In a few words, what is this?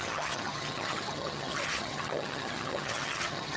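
canoe paddle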